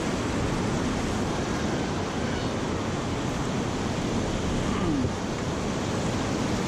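Steady rush of whitewater rapids churning around an inflatable raft.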